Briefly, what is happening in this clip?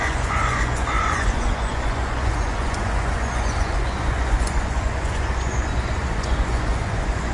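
Outdoor park ambience.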